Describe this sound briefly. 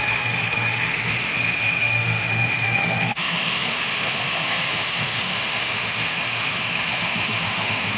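Electric granite and marble floor grinding machine running steadily with its abrasive stones grinding a concrete floor. A motor hum runs under a high, steady whine and a grinding hiss.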